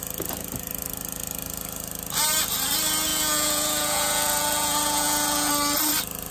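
Cordless oscillating multi-tool cutting out the coated roof membrane in a scupper. A few short knocks while the tool is stopped, then about two seconds in it starts up with a steady high whine and cuts until shortly before the end.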